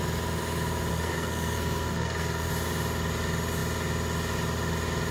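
A machine running steadily: a constant mechanical hum with a slight regular pulse and no change in pitch or level.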